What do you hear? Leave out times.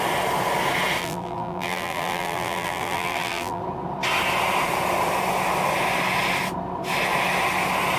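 Airbrush spraying paint onto a jerkbait lure in short passes: a hiss that starts and stops about a dozen times, with two longer pauses, over a steady low hum.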